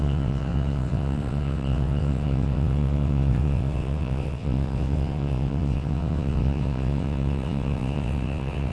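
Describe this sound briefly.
Steady engine and road noise of a moving road vehicle, heard from inside the vehicle.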